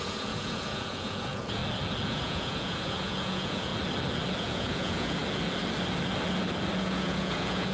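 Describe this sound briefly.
Road traffic going by on a busy multi-lane road.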